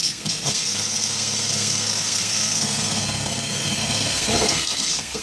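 Electric hand mixer running steadily with a constant hum, its beaters churning a crumbly, nearly dry bath bomb mix, then stopping near the end.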